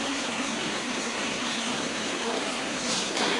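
Steady room hiss through the church microphone, with a faint low hum, during a pause in speech. A brief soft high hiss, like a breath, comes about three seconds in.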